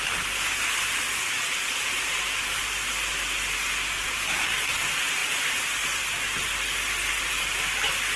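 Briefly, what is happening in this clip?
Raw potato fries sizzling in hot oil in a frying pan, a steady dense hiss.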